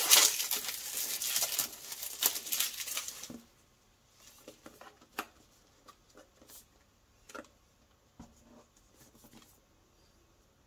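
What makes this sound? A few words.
plastic wrap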